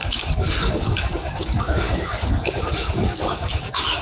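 Close-up crunching and chewing of small fried crabs, their shells cracking in irregular sharp crackles, with the densest, loudest crunches near the end.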